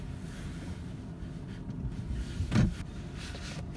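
Low, steady rumble of a car running, heard from inside the cabin, with one short knock about two and a half seconds in.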